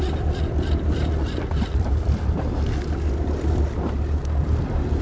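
Boat engine running steadily, a low hum, with wind rumbling on the microphone.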